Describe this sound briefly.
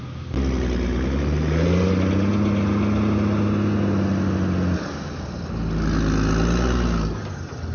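Heavy diesel engine of an earthmoving machine working under load, revving up and down several times.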